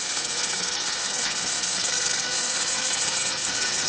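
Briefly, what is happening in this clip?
MIG welding arc on steel.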